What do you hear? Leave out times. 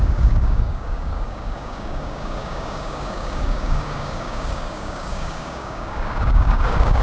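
Renault diesel lorries driving past on the road with other traffic.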